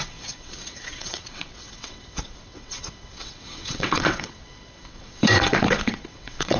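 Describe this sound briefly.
Handling noises of kitchen items on a tabletop.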